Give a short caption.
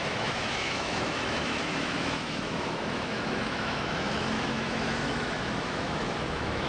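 Jet engine noise from an Airbus A320-216 and its CFM56 engines, running steadily as the airliner rolls out and slows on the runway after landing.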